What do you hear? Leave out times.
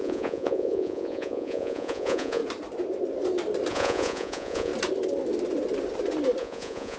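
A flock of domestic tumbler pigeons cooing without pause, many low coos overlapping, with occasional sharp clicks.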